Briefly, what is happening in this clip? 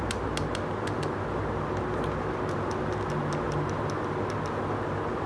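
Small plastic toy pieces being handled and set down.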